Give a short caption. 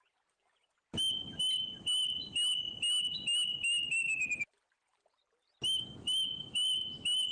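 Plaintive cuckoo calling.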